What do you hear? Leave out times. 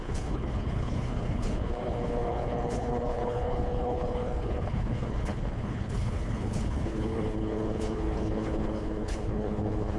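Suzuki GSX-R sport bike's engine running while the bike is ridden, heard from the rider's seat over steady wind rush.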